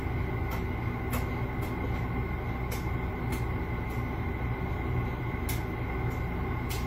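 A man chewing food, with small faint clicks coming roughly every half second to second over a steady low hum.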